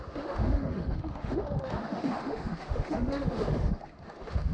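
Shallow seawater sloshing and lapping, with wind buffeting the microphone in low rumbling gusts.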